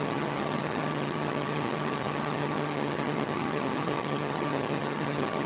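Steady room hum and hiss from air-moving equipment, with a thin steady tone above it.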